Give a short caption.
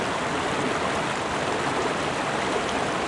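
Mountain stream rushing over boulders and small rapids, a steady, even sound of running water.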